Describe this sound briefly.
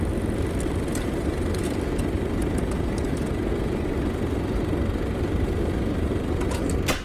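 Film projector running steadily.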